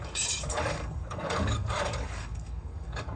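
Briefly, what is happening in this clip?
Metal clanking and clinking of tools and steel parts during work on a truck differential.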